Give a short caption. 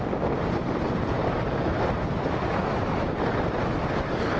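Steady wind noise on the microphone of a GoPro mounted on a moving car, mixed with road noise from driving at speed.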